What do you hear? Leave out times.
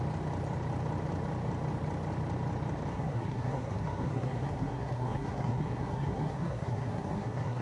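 The Detroit Diesel Series 60 inline-six diesel of a 2002 MCI D4000 coach running at a steady, unchanging speed, heard from inside the bus with a deep drone.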